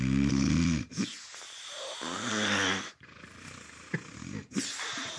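A sleeping man snoring loudly: a long, rough buzzing snore of about a second and a half, a second shorter one around two and a half seconds in, then quieter rattling breaths.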